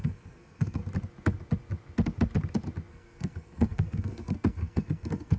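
Typing on a computer keyboard: a quick, uneven run of key clicks with a couple of short pauses, as a folder name is typed out.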